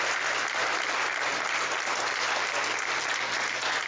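Audience applauding: many hands clapping in a dense, steady patter, over a steady low hum.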